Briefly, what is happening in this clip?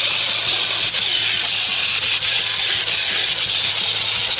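Angle grinder grinding the welded steel floor pan of a Ford Cortina Mk3, running steadily with the disc on the metal throughout.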